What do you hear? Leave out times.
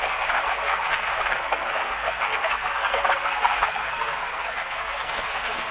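A dense chorus of frogs croaking without a break, many calls overlapping.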